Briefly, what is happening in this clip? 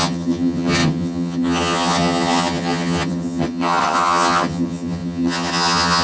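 Trimming tool scraping clay from the underside of a large platter spinning on a potter's wheel.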